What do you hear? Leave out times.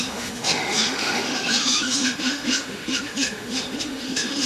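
Flock of white-fronted geese calling.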